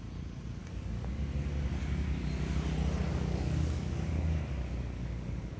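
A motor vehicle's engine passing by: it grows louder about a second in, is loudest around the middle, then fades away.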